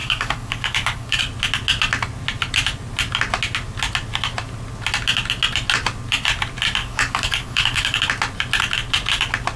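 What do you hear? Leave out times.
Typing on a DZ60 60% mechanical keyboard in an acrylic Tofu case, fitted with H1 switches lubed with 205g0 on a polycarbonate plate and GMK keycaps: a steady run of key presses.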